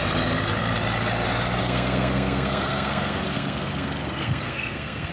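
Heavy truck engine running steadily as the truck passes and draws away, with tyre and road noise. The sound fades gradually over a few seconds.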